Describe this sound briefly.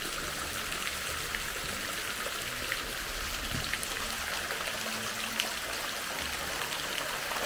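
Steady trickle of running water.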